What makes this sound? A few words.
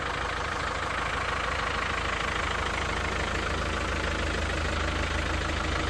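diesel engine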